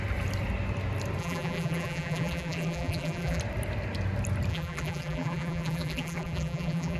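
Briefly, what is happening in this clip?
Small birdbath fountain trickling and bubbling over the stones, with a steady low hum under it. House sparrows chirp and splash in the first part.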